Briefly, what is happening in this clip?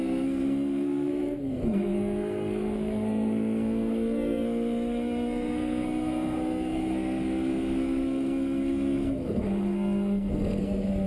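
Toyota AE86 Corolla's engine heard from inside the cabin, driven hard around a race circuit. Its note climbs steadily under acceleration and dips as the driver lifts and changes gear.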